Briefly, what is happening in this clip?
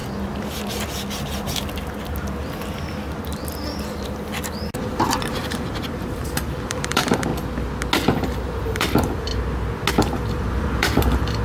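A heavy knife chopping into a large fish head on a wooden cutting board.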